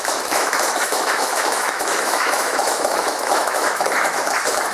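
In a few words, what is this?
audience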